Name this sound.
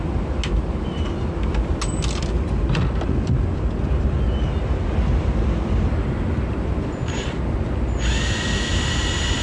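drill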